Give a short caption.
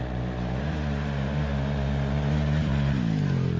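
ATV (quad bike) engine running at low, even revs with a steady putter.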